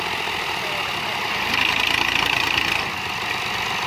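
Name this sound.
tractor engine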